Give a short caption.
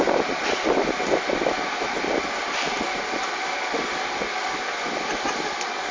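Steady mechanical rushing background noise.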